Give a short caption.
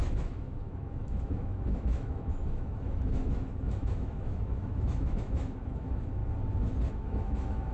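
Tatra KT4Dt tram running along the track.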